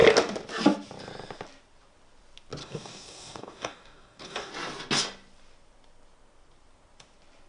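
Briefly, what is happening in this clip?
Hand-tool woodworking: a wooden mallet knocking a chisel into wood, in uneven runs of sharp knocks separated by pauses.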